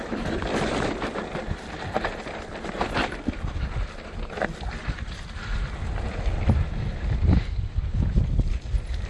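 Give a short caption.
Mountain bike descending a rocky trail at speed: tyres rolling and crunching over rock and dirt, with frequent knocks and rattles from the bike, and wind buffeting the microphone.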